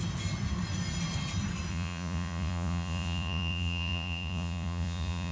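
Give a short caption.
A train passing close by: a loud, steady rumble of wheels on rail.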